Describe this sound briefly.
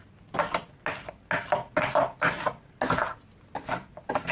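Wet, sticky slime being worked.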